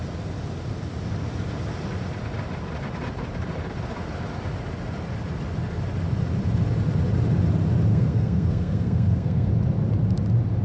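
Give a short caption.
Motor City Wash Works tunnel car wash heard from inside the car: water spray and cloth washing over the body and glass, a steady low rumbling wash.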